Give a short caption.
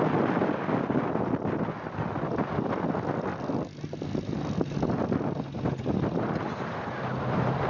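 Small open two-seater trials car's engine running under load as it climbs slowly up a grassy slope, partly buried under heavy wind buffeting on the microphone.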